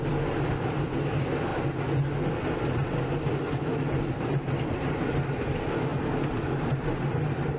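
Small children's park ride train running along its narrow track, heard from aboard: a steady low motor hum over the rumble of its wheels.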